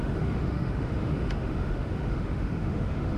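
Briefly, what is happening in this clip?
Steady jet airliner cabin noise in a Boeing 737-800 in cruise-like flight, heard from a seat over the wing: the rumble of the CFM56-7B turbofans and the rush of air past the fuselage, with a couple of faint steady whining tones.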